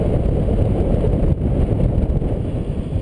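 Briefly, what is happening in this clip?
Wind rushing over the microphone of a paraglider in free flight: a steady low rumble with no engine.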